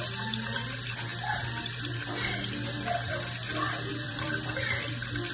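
Steady, loud hiss with a low hum beneath it, unchanging throughout.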